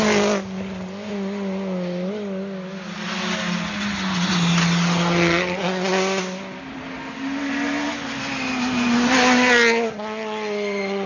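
Two rally cars driven hard on a tarmac stage. The first passes close at the start, then the engine note of the second rises and drops repeatedly through gear changes as it approaches, passing about ten seconds in.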